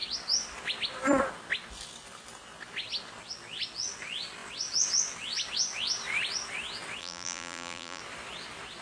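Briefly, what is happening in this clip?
Minivets giving many short, thin, high chirps in quick series, faint overall.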